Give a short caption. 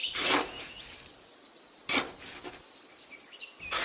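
A small hand trowel scraping and scooping damp sand in repeated short strokes, with birds chirping.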